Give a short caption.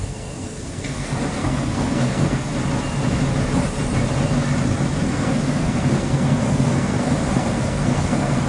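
Machinery of a mobile apple press running.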